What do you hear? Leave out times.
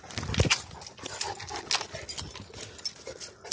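Irregular footsteps, scuffs and rustles of a person and dogs walking along a forest path.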